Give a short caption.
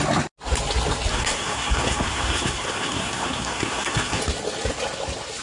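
Running water.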